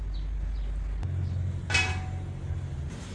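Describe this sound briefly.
Small birds chirping.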